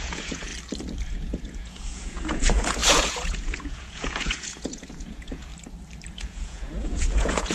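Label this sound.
bait splash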